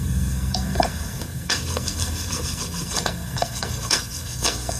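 Scattered small taps, clicks and light rubbing as nail-stamping tools, a stamper and metal stamping plates, are handled and set down on the table, with a sharper click about four seconds in.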